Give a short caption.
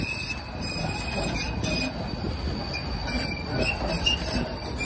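Tram wheels squealing on curved track.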